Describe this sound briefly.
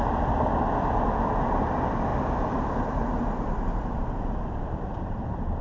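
A car driving along city streets.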